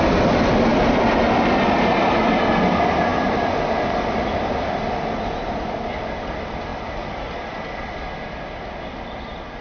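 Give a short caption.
LMS Stanier Class 5MT 'Black Five' 4-6-0 steam locomotive No. 44871, hauling a single coach, passing slowly.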